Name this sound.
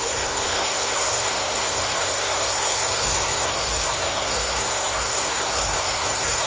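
power saw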